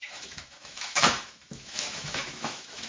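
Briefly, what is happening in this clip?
Black plastic stretch wrap and tape being ripped and cut off a shipping box.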